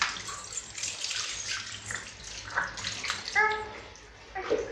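Water poured from a plastic mug splashing onto a baby's wet back and the hands rubbing it, in a run of short splashes. A short high cry comes about three and a half seconds in, and another starts near the end.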